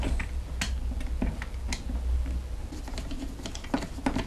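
Irregular small clicks and taps of hands pressing wires into their channels in a power tool's plastic housing. Near the end a screwdriver is set to the cord-grip screws.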